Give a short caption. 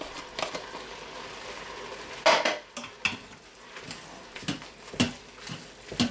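Minced meat and onion frying in an Instant Pot's stainless-steel inner pot on the sauté setting, with a steady sizzle.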